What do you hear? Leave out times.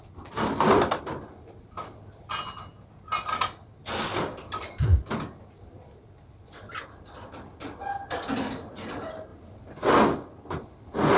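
Irregular clatter, knocks and scraping from household chores.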